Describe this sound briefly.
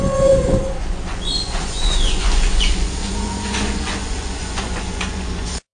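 Inside a moving Irisbus Agora L CNG city bus: its Renault MGDR gas engine and drivetrain running with a steady low hum.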